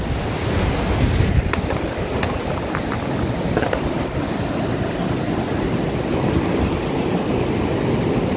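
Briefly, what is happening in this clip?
Fast mountain stream rushing over boulders: a steady wash of whitewater.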